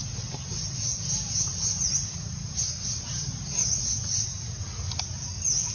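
Steady high-pitched insect buzzing with a short dipping note recurring about every two seconds, over a continuous low rumble.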